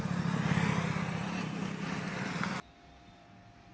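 Outdoor roadside ambience with a steady vehicle engine rumble. A little under three seconds in it cuts off suddenly to quiet room tone with a faint steady hum.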